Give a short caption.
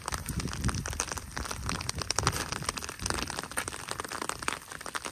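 Footsteps crunching on a loose gravel trail, a continuous run of small crackling crunches.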